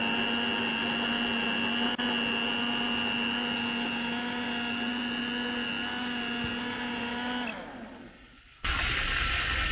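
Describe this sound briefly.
Philips countertop blender running steadily with a constant motor whine while blending a full jug of tomato purée.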